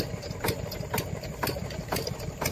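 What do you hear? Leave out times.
Small boat motor idling.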